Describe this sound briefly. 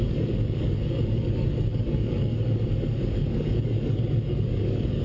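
Steady rush of airflow over the canopy in the cockpit of a Schempp-Hirth Mini Nimbus sailplane in gliding flight. Under it runs a faint tone that slowly sinks and rises in pitch, the variometer's audio signalling sink and lift.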